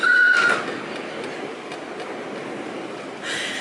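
A woman's short, high-pitched vocal sound about a quarter second in, then quiet room tone; a soft rustle of noise rises near the end.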